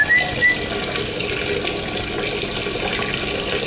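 Water running from a faucet into a sink, a steady hiss, with a couple of short high-pitched tones near the start.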